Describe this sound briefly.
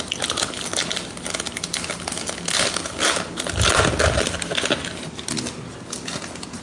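Foil trading-card pack wrappers crinkling and tearing in the hands as packs are opened, in short, scattered crackles.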